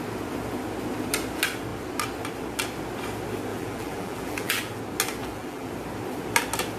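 Hard plastic plates clicking against one another as they are set down and overlapped one at a time: about nine short, sharp clicks at irregular intervals, some in quick pairs, over a steady low hum.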